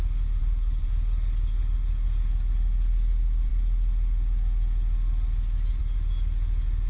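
Aerial ladder fire truck's diesel engine running steadily, a loud low rumble, as it powers the pump feeding the ladder's water stream.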